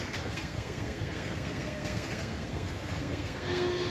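Freight train of flat wagons loaded with rails rolling past: a steady rumble with the wheels clacking over the rail joints. A short pitched tone sounds near the end.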